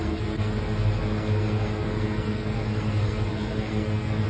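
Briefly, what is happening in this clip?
Steady low machine hum from a running kitchen motor.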